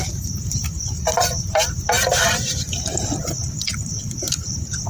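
Wood campfire crackling with scattered sharp pops, over a steady high insect drone. About one and a half seconds in, a few short pitched vocal sounds stand out as the loudest thing heard.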